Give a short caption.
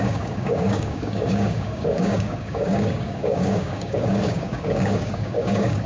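GE Imagination 10 kg top-loading washing machine agitating a sofa-cover wash on a low water level.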